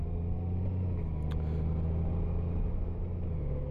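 Honda Gold Wing's flat-six engine running steadily at low road speed, with wind and road noise; its note steps down slightly about three and a half seconds in.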